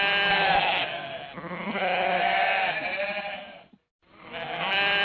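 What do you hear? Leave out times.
Goat bleating: two long, wavering bleats with a short break between them.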